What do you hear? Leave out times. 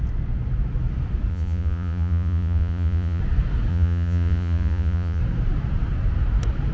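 Steady low rumble of road traffic, with a few faint short higher sounds now and then.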